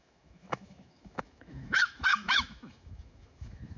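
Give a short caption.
Small dogs barking in short, sharp yaps.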